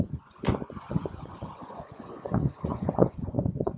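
Wind buffeting the microphone in irregular low gusts, with a single sharp click about three-quarters of a second in.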